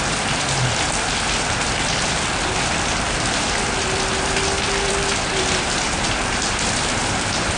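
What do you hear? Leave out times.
Steady rain falling on an iron roof and wet paving, a constant hiss scattered with small drop taps.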